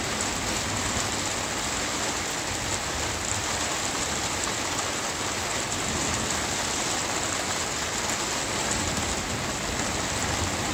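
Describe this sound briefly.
Steady rain falling.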